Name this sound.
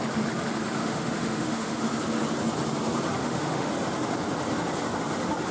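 steam locomotive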